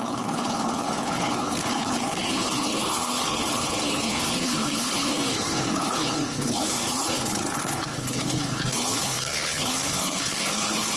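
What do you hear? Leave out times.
Small motorcycle engines running under way on the move, revving up and eased off again and again so the pitch rises and falls, over a steady rushing hiss.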